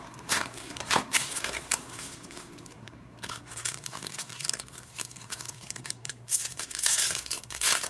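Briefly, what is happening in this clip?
Plastic shrink wrap and foil trading-card packs crinkling and rustling as a hobby box is unwrapped and its packs are handled: a run of short crackles.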